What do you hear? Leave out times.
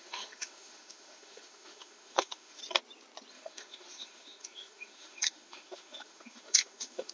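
Close-miked chewing and mouth sounds of two people eating by hand: an irregular stream of short, sharp wet clicks and smacks, some loud.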